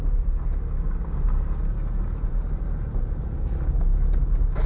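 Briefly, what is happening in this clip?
Steady low rumble of a car's engine and tyres heard from inside the cabin on a slow drive over rough, broken concrete.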